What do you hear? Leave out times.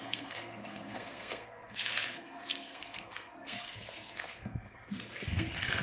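Plastic courier mailer rustling and crinkling as it is handled and opened.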